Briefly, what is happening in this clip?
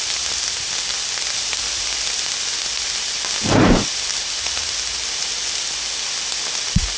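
Ginger-garlic paste frying in hot oil and ghee.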